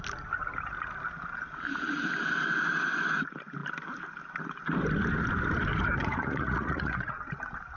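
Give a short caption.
Scuba diver breathing through a regulator underwater: a short hissing inhale.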